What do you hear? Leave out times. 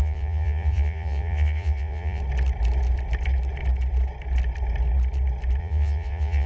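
Steady heavy rumble of a fatbike riding over a snow-covered gravel road, carried through a handlebar-mounted camera, with many small ticks and clicks.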